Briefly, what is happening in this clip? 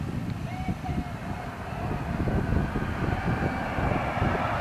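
Wind buffeting the microphone in uneven low rumbles.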